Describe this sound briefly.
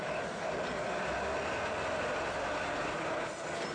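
Small diesel shunting locomotive of Taiheiyo Cement running close by with a steady whine.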